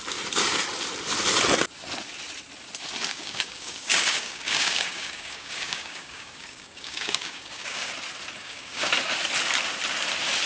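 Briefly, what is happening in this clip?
Dry banana leaves and leaf litter crackling and crunching in irregular bursts as someone pushes through and handles them.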